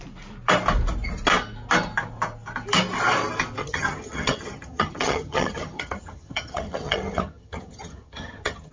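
A round metal grill plate being set down and shifted on a Campmaster portable gas stove: a run of metallic clanks and scrapes, the sharpest about a second in and about three seconds in.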